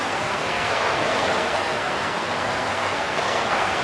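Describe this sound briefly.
Fountain water splashing and rushing steadily.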